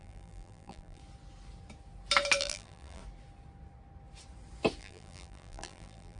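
Steel tyre spoons clinking and ringing as they are set down on the concrete floor, a quick clatter about two seconds in, followed by a single sharp metallic tap near the middle and a few faint clicks of the tyre being worked off a scooter hub motor.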